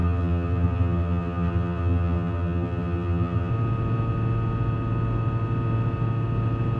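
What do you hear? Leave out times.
Rolls-Royce Tay turbofan of a Fokker 100, heard from inside the cabin beside the rear-mounted engine, running steadily in flight. The sound is a constant, unchanging drone: a strong low hum with several steady whining tones above it.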